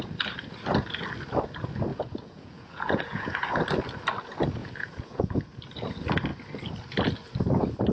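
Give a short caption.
Gravel bike tyres crunching and rattling over a loose gravel track, an uneven stream of small clicks and knocks with wind on the microphone.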